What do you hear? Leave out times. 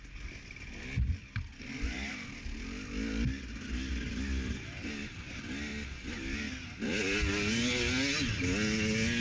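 Husaberg 300 two-stroke enduro motorcycle engine revving up and down as the bike is ridden hard over a rough dirt track, its pitch climbing in several bursts. Sharp knocks and clatter from the chassis over bumps come through early on, under a constant low rumble.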